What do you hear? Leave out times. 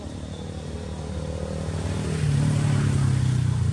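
A motor vehicle passing.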